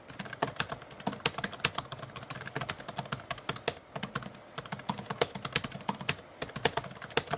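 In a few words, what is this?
typewriter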